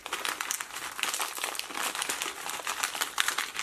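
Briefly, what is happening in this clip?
Plastic biscuit-packet wrappers crinkling and tearing open, with a clatter of biscuits tipping out onto a plastic plate.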